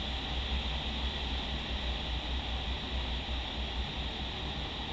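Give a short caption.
Steady rush of high-speed air in a vertical indoor skydiving wind tunnel, with a deep rumble from its fans, heard from inside the flight chamber with the airflow buffeting the microphone.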